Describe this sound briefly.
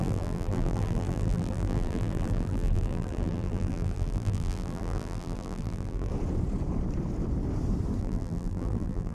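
Wind buffeting the microphone on a fast downhill run on snow, a continuous low rumble.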